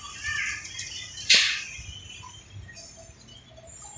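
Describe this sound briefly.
Birds chirping and calling.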